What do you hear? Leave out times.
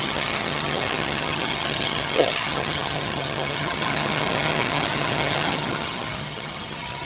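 River water rushing over rocks, a steady running noise.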